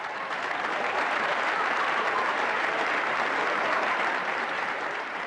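Crowd applauding: dense clapping that swells up and then fades away near the end.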